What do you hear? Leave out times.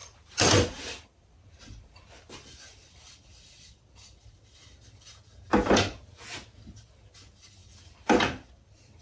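Wooden blocks and strips of an end-grain cutting board layout being handled and set down on a workbench: irregular sharp knocks and clacks.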